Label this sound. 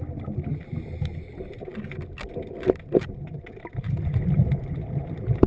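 scuba bubbles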